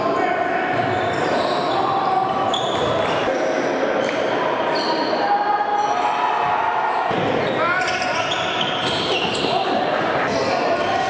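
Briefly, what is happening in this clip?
Live basketball game sound in a gymnasium: a basketball bouncing on the hardwood court, with voices of players and spectators echoing in the hall.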